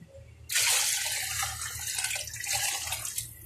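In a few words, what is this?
pouring water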